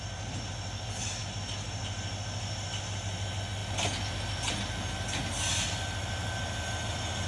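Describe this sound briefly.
HGMU-30 diesel-electric locomotive running light past at close range.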